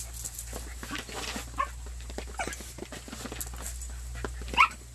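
Shetland sheepdog giving short yips and whines while it chases a push broom, over the scratch and scrape of broom bristles and paws on a woven outdoor mat. The loudest yip, a quick rising-and-falling call, comes about four and a half seconds in.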